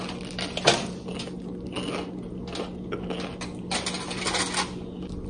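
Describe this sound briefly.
Aluminium foil wrapper crinkling in the hands, with a bite into a crusty pastry and chewing. The crackles come irregularly.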